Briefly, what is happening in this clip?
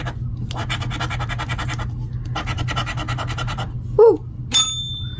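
A coin scraping the scratch-off coating of a paper lottery ticket in rapid back-and-forth strokes, in three runs with short pauses between them.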